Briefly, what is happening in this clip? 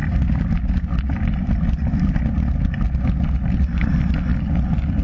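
A mountain bike riding fast down a dirt singletrack: wind buffets the bike-mounted camera's microphone and the tyres rumble over the trail, with frequent small rattles and knocks as the bike hits bumps.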